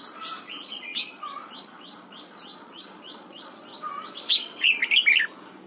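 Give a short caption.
Red-whiskered bulbul singing.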